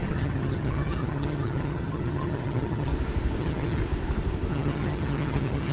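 Motorcycle engine running at a steady riding speed, with heavy wind rumble on the microphone.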